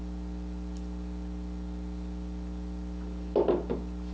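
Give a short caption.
Steady low electrical hum.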